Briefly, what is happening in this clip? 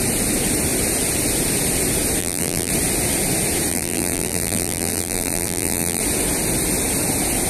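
Steady rushing of river water spilling over a low concrete weir, an even noise that holds at one level throughout.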